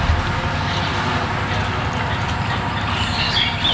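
Outdoor location ambience: a steady rushing noise with an irregular low rumble.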